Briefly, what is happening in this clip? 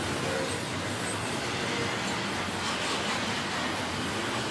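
Double-stack intermodal freight train passing close by, its container-laden well cars and steel wheels running steadily and loudly on the rails.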